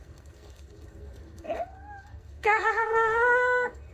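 A high-pitched voice exclaiming in amazement as the foil comes off the bleached hair: a short rising cry about halfway through, then a long drawn-out 'ooh' held at one pitch for about a second near the end.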